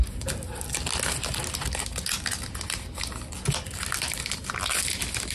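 Pokémon booster pack's foil wrapper crinkling and tearing as it is ripped open and handled, a string of irregular sharp crackles.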